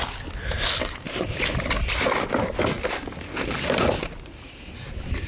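Hands rummaging through a horse grooming bag: fabric rustling and brushes and plastic items knocking together in irregular clicks, with a cluster of sharper knocks about three and a half seconds in.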